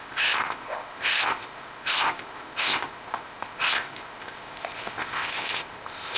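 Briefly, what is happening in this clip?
Paper slicing.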